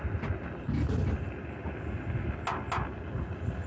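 Steady background rumble with a louder low surge about a second in, and two sharp taps in quick succession close to three seconds in, as the gas-heated soldering iron works solder onto the sheet-metal flashing corner.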